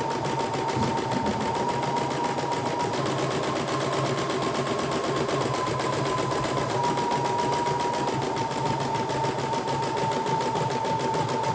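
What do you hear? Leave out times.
CNY E960 computerized embroidery machine running steadily, stitching out an embroidery design in its hoop. Its steady high hum steps slightly up and down in pitch a few times.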